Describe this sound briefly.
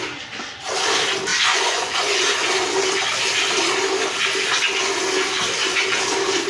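Cow being milked by hand: jets of milk squirting from the teats into a pail of milk, a steady hissing, frothing stream.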